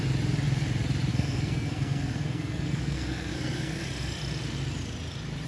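Motor vehicle engine running close by, a steady low rumble that eases slightly about two-thirds of the way through.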